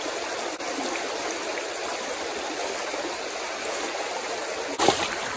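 Shallow rocky stream rushing over stones in a steady, even rush, turning louder and rougher in the last second.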